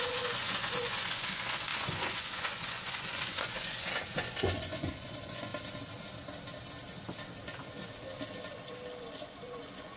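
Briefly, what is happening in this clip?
A dry-aged pork chop laid on a hot, oiled clay grilling plate.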